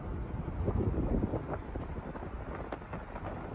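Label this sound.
wind noise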